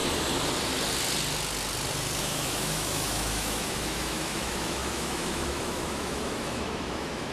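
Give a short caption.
Go-kart engines running on an indoor track in a large, echoing hall, blending into a steady din that swells a few times as karts pass closer.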